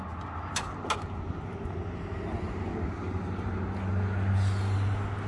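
Two sharp metallic clicks about a second in as the Ford F-150's hood latch is released and the hood lifted, over a steady low hum of a nearby motor vehicle that swells near the end.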